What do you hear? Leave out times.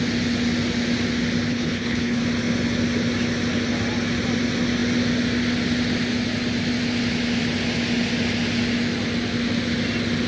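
Engine of firefighting equipment running steadily: a loud, constant drone with a single unchanging hum.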